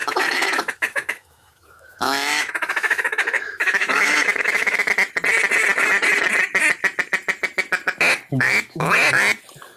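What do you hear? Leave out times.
Ducks calling: loud repeated quacks.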